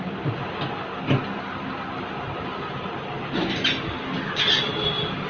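Handling noise: a few scattered soft knocks and scrapes of hands working cables and plastic equipment, over a steady background rumble and hiss.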